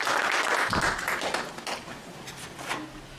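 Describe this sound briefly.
Congregation applauding.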